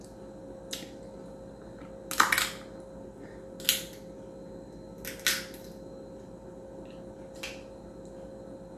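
Crab leg shell cracked and snapped apart by hand: three sharp crackling snaps, the loudest about two and a half seconds in and the others about a second and a half apart, with a couple of fainter clicks.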